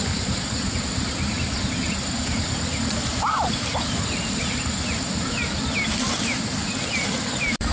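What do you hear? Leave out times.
Steady high-pitched drone of insects in the undergrowth.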